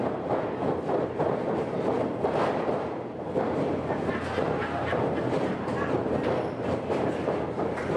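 Spectators shouting and cheering: a loud, continuous crowd din in a small indoor hall.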